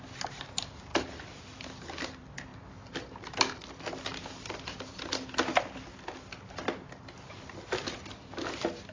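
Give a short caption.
Microfiber cloth rubbing over a robot vacuum's plastic casing, with rustling of the paper sheet underneath and scattered light clicks and knocks as the robot is handled.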